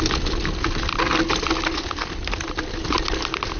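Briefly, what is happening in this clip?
Enduro mountain bike descending a dirt forest trail, heard from a rider-mounted GoPro Hero4: constant rattling and clattering of the bike over roots and bumps over a low rumble of tyres and wind.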